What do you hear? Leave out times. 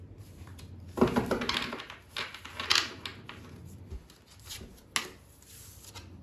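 A deck of oracle cards being shuffled by hand: two long runs of quick, rapid card-edge flicks. Later a few louder taps and slides as cards are laid down on a tabletop.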